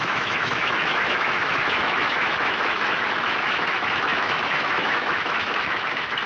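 Audience applause, a dense steady clapping that eases off near the end.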